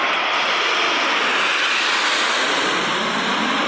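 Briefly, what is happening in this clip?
Formation of Aermacchi MB-339 PAN jet trainers flying past low, each powered by a single turbojet.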